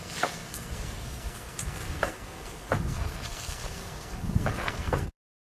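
Bicycles being handled and ridden off: scattered light clicks and knocks over a steady low background noise. The sound cuts off suddenly about five seconds in.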